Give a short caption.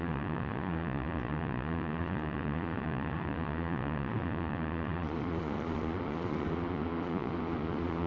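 Niagara Falls rushing: a steady, dense wash of falling water.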